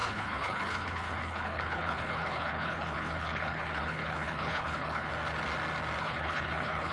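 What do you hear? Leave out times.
Formula Mazda race car's rotary engine heard from the cockpit at speed under heavy wind rush.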